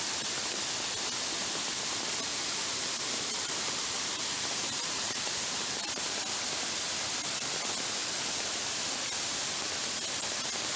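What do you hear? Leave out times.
Heavy downpour falling onto shallow floodwater running over a paved footpath: a constant, unbroken hiss of rain and splashing water.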